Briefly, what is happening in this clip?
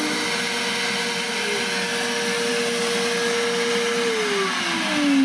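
LPKF 93s PCB milling machine routing mounting holes with a 2 mm contour router bit.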